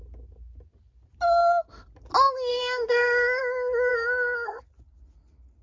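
A young girl's voice sings a short note, then holds one long steady note for over two seconds, without words.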